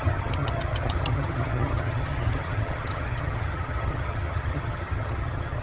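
Steady low rumble of wind on the microphone, with light metallic jingling, many small quick clinks, through most of the stretch.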